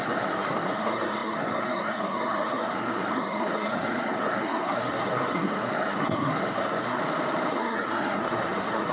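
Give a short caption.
Vehicle engine idling steadily while stationary.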